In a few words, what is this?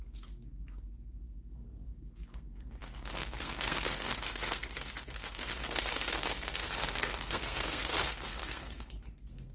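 plastic bag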